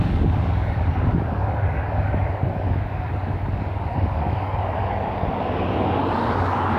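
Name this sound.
engine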